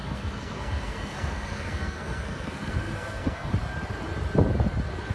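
Steady low rumble of running engines with a faint steady whine over it, and a few louder low bursts about four seconds in.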